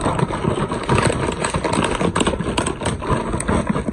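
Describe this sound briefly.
A plastic bag of shredded cheddar crinkling and rustling as the cheese is shaken out onto macaroni in a glass baking dish, with many small irregular clicks and crackles.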